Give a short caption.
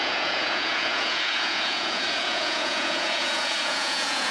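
Boeing 747-400 on final approach passing low overhead: the steady jet noise of its four turbofan engines with a high whine that slowly falls in pitch, the hiss growing brighter as it comes overhead.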